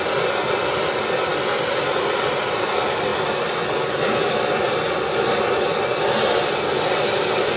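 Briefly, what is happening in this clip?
Handheld gas blowtorch burning steadily: a constant hissing rush of the flame.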